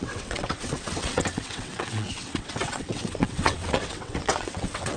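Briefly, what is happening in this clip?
A horse-drawn cart on the move: a busy, irregular stream of knocks and clicks from the horse's hooves and the wooden cart and harness rattling.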